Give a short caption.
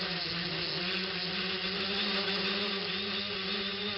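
Onboard audio of an X900 tricopter's three brushless motors and propellers in flight.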